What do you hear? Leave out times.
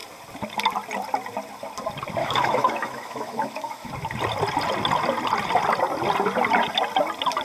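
Scuba regulator breathing underwater.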